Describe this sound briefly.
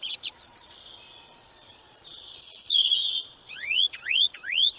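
Songbirds singing in separate phrases of quick high chirps and sweeping notes, with quiet gaps between them.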